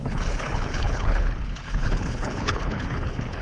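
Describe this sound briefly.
Merida eONE SIXTY 900E electric mountain bike ridden fast over a dirt singletrack: a constant low rumble of wind buffeting the microphone and tyres on the dirt, with frequent knocks and rattles of the bike over bumps.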